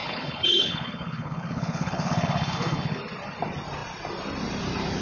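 Road traffic: a vehicle horn toots once, short and loud, about half a second in. A vehicle engine runs close by with a fast pulsing beat, over a steady bed of street noise.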